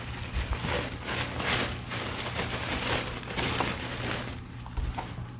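Tissue paper rustling and crinkling as it is handled and pulled open, dying down after about four and a half seconds.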